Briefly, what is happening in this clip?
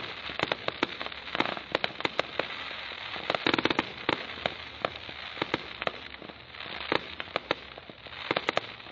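Fireworks display going off.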